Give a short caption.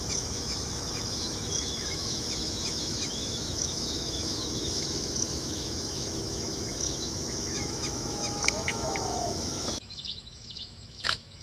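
Outdoor forest ambience with birds calling. First comes a quick, regular run of high chirps. After a sudden cut the background turns louder and hissier, and a short series of five lower calls follows.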